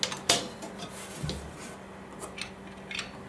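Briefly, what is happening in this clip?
Bifold closet door being moved in its overhead track: scattered clicks, rattles and knocks from the pivots and slide guide.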